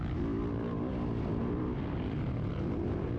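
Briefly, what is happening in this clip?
Yamaha YZ450FX's 450 cc single-cylinder four-stroke engine heard from on board the bike under hard riding. Its pitch rises and falls over and over as the rider accelerates and backs off through the track's turns.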